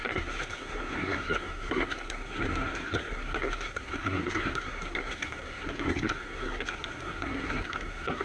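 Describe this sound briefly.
Racing kayak under way, water rushing and splashing along its bow.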